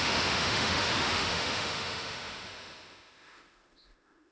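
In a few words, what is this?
creek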